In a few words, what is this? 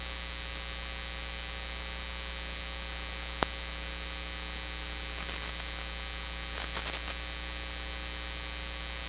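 mains hum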